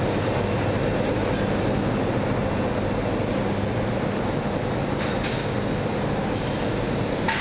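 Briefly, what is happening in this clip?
Steel mill machinery noise.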